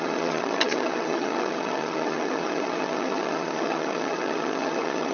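Steady whir of a car's heater fan running inside the cabin, with a single short click about half a second in.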